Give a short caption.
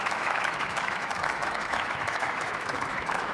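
Applause from members of parliament: many hands clapping at a steady, even level.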